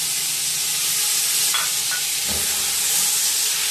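Chopped green onions frying in hot oil in an aluminium pot, a steady sizzle as a spatula stirs them.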